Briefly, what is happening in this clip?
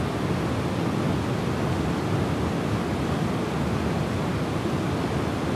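Ryuzu Falls, a cascade waterfall, pouring into its plunge pool: a steady, dense rush of falling water with no change.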